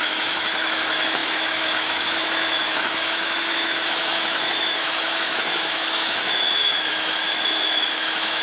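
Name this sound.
belt sander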